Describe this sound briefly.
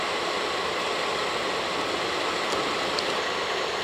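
DD51 diesel-hydraulic locomotive running steadily at low speed as it hauls rail-carrying flatcars past.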